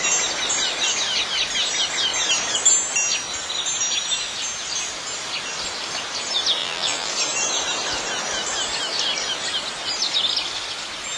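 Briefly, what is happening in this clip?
Wind chimes tinkling continuously and high-pitched.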